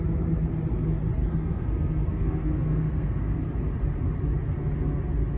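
Road and engine noise heard from inside a moving car: a steady low rumble with a faint engine hum.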